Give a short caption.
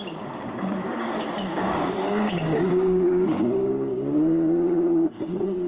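Rally car engines at full throttle on a gravel stage, revving hard and changing up through the gears, the pitch climbing and dropping again and again.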